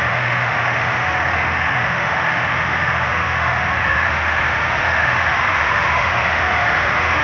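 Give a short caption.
Massey Ferguson 260 turbo tractor's diesel engine running steadily under load while pulling a tine cultivator and levelling plank through tilled soil.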